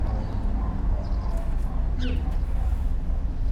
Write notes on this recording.
man working a hammer, trying to shatter wall of an old garage. he gives up after a few hits. a group of man talking behind the fence. (roland r-07)